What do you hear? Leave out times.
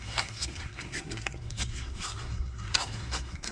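Scattered small knocks and splashes of water as a live fish is dropped into a plastic bucket of water and the bucket is carried over wet stones, over a steady low hum.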